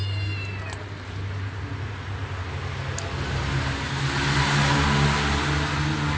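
A cat meows once, short and high, about half a second in. Underneath runs a steady low hum, which swells along with a rushing noise in the second half.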